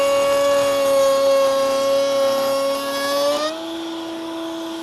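Table-mounted router cutting along a board's edge at an even, correct feed speed, the bit holding the same revolutions and the same steady sound through the cut. About three and a half seconds in, the cutting noise drops away and the motor's pitch rises slightly as the bit runs free.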